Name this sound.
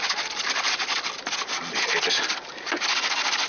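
scrub brush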